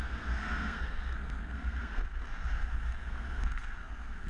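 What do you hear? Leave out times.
Wind buffeting the microphone of a bike-mounted action camera, over the steady clatter of mountain-bike tyres rolling fast over hard dirt and loose gravel.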